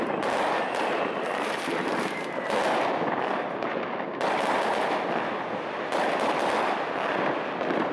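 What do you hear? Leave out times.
Many fireworks going off at once, a dense din of crackling and bangs with no break.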